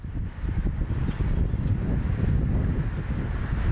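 Street ambience: road traffic noise overlaid with wind buffeting the microphone, a steady low rumble that fades in at the start.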